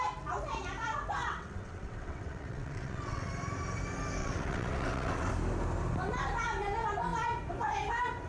Speech > Conversation / Crowd
Women Argue In Street
Women argue. Record use iPhone 7 Plus smart phone. 2026.01.22 17:15